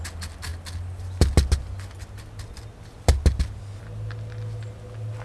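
Small gravel pebbles clicking as fingers settle top dressing around a seedling in a small plastic pot. Two louder double knocks come about one and a half seconds in and again about three seconds in.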